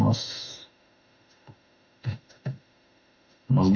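Two soft computer-keyboard keystrokes a little past halfway, between a short spoken word at the start and speech starting again near the end.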